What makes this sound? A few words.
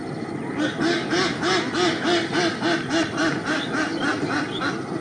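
animal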